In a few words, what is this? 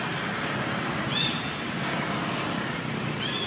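animal call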